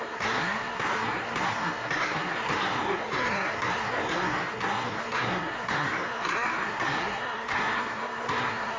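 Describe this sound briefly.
Two basketballs dribbled on a hardwood gym floor.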